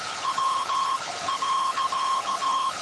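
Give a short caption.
Hand-keyed Morse code heard as a tone of about 1 kHz, switching on and off in dots and dashes: the SAQ message being sent on the 1924 Alexanderson alternator transmitter. Under it runs a steady machine noise.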